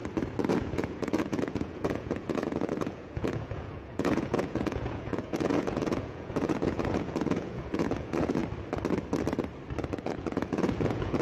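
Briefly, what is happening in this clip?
Fireworks display going off: a dense, continuous run of cracks and pops.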